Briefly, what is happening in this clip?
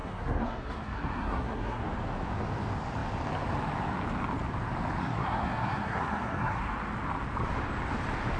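Steady city road traffic: cars running past on the street, a constant low rumble with no single event standing out.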